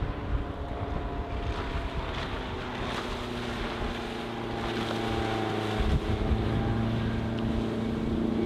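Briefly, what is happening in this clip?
Bayliner Capri Cuddy's MerCruiser 3.0-litre four-cylinder sterndrive running at speed on the plane, its engine note drifting slowly up and down in pitch as the boat passes. Wind buffets the microphone underneath.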